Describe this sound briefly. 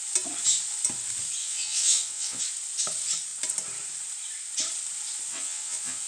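Food sizzling in a stainless steel pan while a slotted spatula stirs and scrapes through it, with many small clicks and taps of the spatula against the pan.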